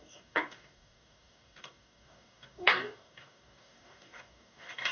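Hard plastic toy food and toy dishes clicking and knocking against each other and the table: a few separate knocks, the loudest about three seconds in.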